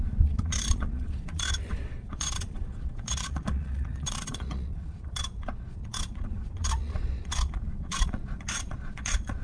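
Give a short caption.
Ratchet wrench clicking as it is swung back and forth to tighten the oil filter housing cap.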